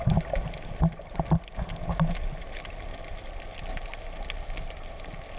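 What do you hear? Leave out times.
Muffled underwater water sound picked up by a submerged camera: a steady wash with scattered sharp clicks and low thumps.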